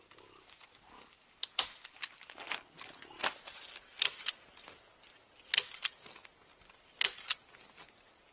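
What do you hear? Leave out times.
Hand staple gun fired again and again, sharp snapping clicks at irregular intervals, as it fastens clear plastic sheeting to wooden poles.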